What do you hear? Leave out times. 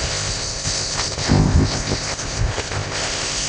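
Pressure-washer lance jet blasting water onto grimy paving slabs: a steady, loud hiss of spray hitting stone, with a low steady hum underneath.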